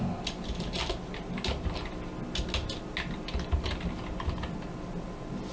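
Typing on a computer keyboard: irregular, quick keystrokes.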